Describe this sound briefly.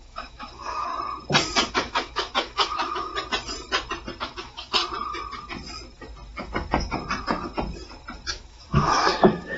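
Stiff bristle brush dabbing and scrubbing oil paint onto stretched canvas.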